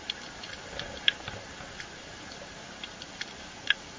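Underwater ambience: scattered, irregular sharp clicks and crackles over a steady hiss, picked up by the camera in the sea.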